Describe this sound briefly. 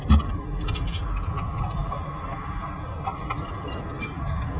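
Steady low hum of workshop background noise.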